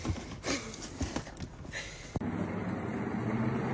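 A clear plastic tub is handled, with light knocks and rustles. After a sudden cut comes a steady low rumble from a cat exercise wheel rolling as a cat leaps and runs on it.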